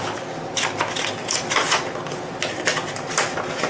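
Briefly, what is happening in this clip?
Paper rustling and crackling as a folded instruction leaflet is opened out and handled, with a string of irregular short crinkles.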